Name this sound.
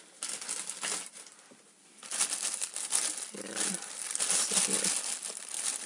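bag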